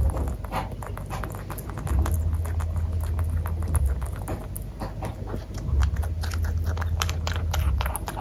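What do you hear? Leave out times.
A pet rabbit chewing pieces of fruit and carrot: a quiet, fast run of small crunching clicks.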